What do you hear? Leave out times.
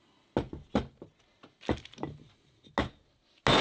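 About eight irregular whacks on a wooden block.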